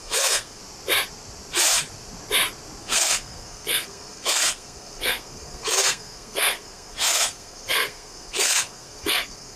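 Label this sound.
breathing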